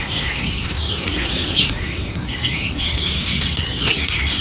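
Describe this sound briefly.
A dense chorus of many small birds chirping and twittering, with a few sharp clicks.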